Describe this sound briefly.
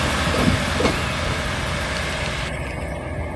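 ScotRail Class 156 diesel multiple unit pulling away from the platform.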